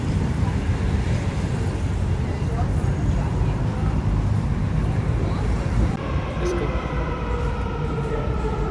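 Outdoor traffic rumble and wind on the microphone while walking. About six seconds in, this gives way to the steady hum of a metro train at an underground platform, with several tones held level.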